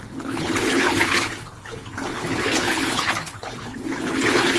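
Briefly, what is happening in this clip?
LG Twin Wash Mini pedestal washer agitating a load of clothes in water.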